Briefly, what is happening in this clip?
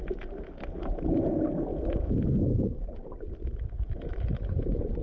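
Water moving around a microphone held underwater.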